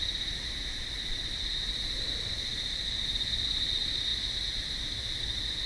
牡丹鄉199縣道1.5K, Mudan Township - sound of cicadas
Beside the road, The sound of cicadas, Small highway in the mountains, Traffic sound